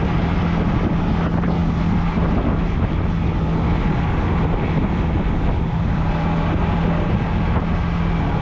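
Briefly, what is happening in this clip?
Yamaha MT-15 motorcycle's single-cylinder engine running under way, with steady wind and road noise.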